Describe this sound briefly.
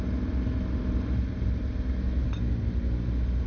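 Car cabin noise: a quiet steady hum while the car stands still.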